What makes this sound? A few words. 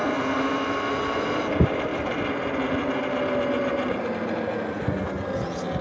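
electric motorbike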